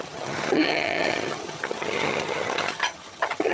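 Honda CBR1000F four-cylinder engine turned over by hand with the new cylinder block fitted and no head on: pistons sliding in the bores, two soft swishes with a few light clicks. It turns over freely.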